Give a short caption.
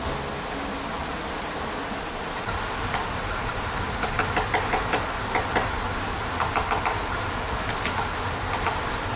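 Great spotted woodpecker pecking and chipping at birch bark while foraging.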